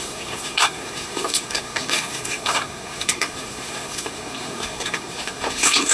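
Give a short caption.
Small items being handled and set down on a shop counter: scattered clicks, light knocks and rustling at an irregular pace, over a faint steady hum.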